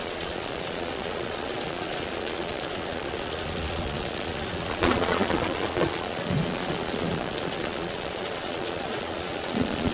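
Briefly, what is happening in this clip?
Heavy rain pouring steadily, with thunder rumbling several times.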